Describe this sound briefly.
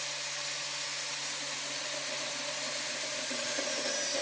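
Small vertical bandsaw running and cutting through stainless steel exhaust tubing, with a steady motor hum under the rasp of the blade.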